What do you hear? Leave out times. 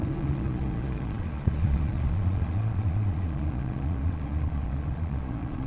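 Golf R's turbocharged 2.0-litre four-cylinder engine pulling on track, heard from inside the cabin over steady tyre and road noise. The engine note holds fairly level through a long bend.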